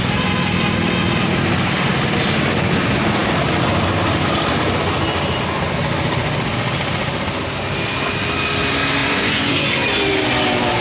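A motor vehicle engine running steadily, with a vehicle passing about nine and a half seconds in, its pitch falling as it goes by. A single sharp click comes shortly after.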